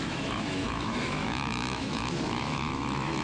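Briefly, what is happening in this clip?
Dirt bike engine heard from on board while racing off-road, its pitch rising and falling again and again as the rider works the throttle and shifts through the gears.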